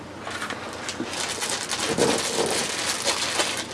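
Thin plastic wrapping crinkling as it is handled and pulled off a new folding knife, starting about a second in and going on steadily.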